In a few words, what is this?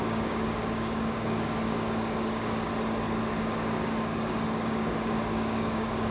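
diesel train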